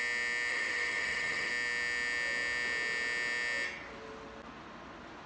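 Station platform buzzer sounding for about three seconds in one harsh, steady, high tone that stops abruptly, over the steady hum of the station with a Shinkansen at the platform.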